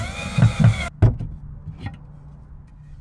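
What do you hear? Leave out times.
Do-it-yourself build sounds.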